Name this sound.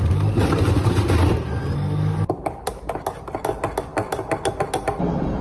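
juicer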